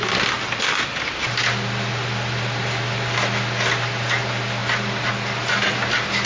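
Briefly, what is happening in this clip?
Scattered sharp clicks and knocks of hardwood strips and a one-handed bar clamp being handled and tightened on a wooden frame.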